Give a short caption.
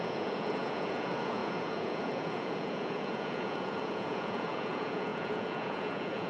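Jet aircraft engine running: a loud, steady rush of noise with several steady whining tones on top.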